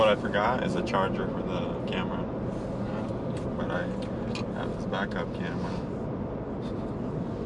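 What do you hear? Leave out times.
Whipple-supercharged 5.0L V8 of a 2021 Ford F-150, heard from inside the cab.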